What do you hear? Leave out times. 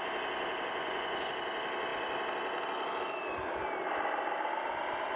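Radio-controlled model trucks running under load, their electric drive motors and gearboxes whining steadily, with the pitch rising and falling as the throttle changes.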